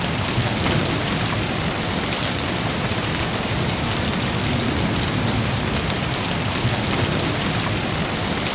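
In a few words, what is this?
rain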